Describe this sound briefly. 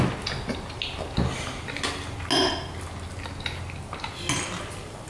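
Metal forks clinking and scraping against dinner plates as two people eat, with a few sharp clinks.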